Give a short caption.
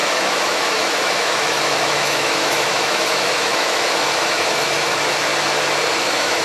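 Steady fan noise: an even hiss with a faint low hum, holding level throughout with no distinct clicks or knocks.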